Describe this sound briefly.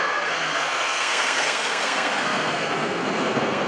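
Steady, loud jet roar from a formation of six twin-engine F/A-18 Hornet fighters flying overhead.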